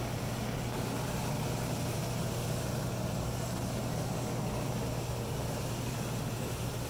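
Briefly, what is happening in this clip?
Hydro-Force hard-surface spinner tool cleaning tile and grout: the steady roar of its water jets and extraction vacuum over an even, deep hum.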